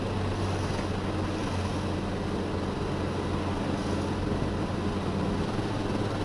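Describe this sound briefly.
Isuzu self-loader truck's diesel engine running steadily as the truck drives along, heard from inside the cab.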